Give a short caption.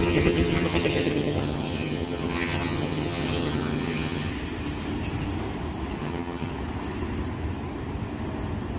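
Double-stack intermodal container cars rolling past close by, a steady rumble of steel wheels on the rails. After a cut, a freight locomotive's multi-chime air horn sounds three long blasts as it approaches a grade crossing.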